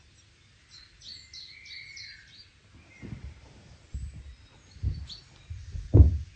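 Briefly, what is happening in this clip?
Steady outdoor ambient noise with small birds chirping now and then.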